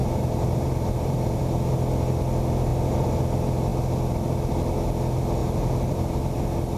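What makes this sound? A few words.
airplane engine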